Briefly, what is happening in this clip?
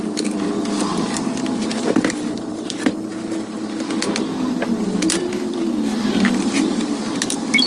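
Sharp plastic clicks and snaps, many scattered through, as the palmrest clips of an HP ProBook 430 G4 are pried loose with a plastic opening pick. A faint wavering tone that glides up and down runs underneath.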